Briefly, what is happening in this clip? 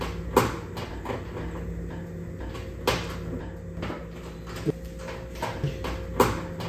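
Irregular clicks and knocks of a screwdriver and small screws and plastic parts being handled while screws and locks are taken out of a flat-screen TV's inner panels.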